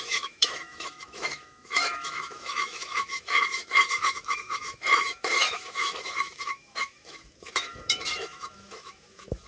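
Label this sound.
spoon in pot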